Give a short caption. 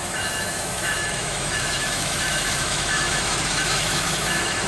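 Diesel switcher locomotive, an EMD MP15AC, running slowly across a steel truss bridge.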